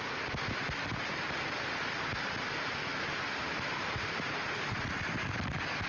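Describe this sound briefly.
Waterfall pouring right beside the microphone, with spray spattering onto it: a loud, steady rush full of fine spatters.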